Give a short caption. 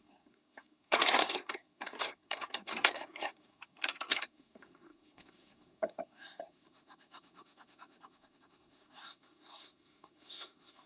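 Coloured pencil scratching and rubbing on paper in repeated strokes.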